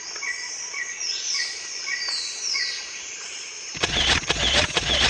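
Bird calls: a short chirp repeated about twice a second with falling whistles over it, then a louder, harsher burst of calls near the end.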